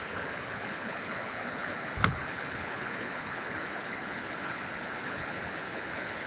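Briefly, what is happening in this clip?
River water rushing steadily over a stony bed and small rapids.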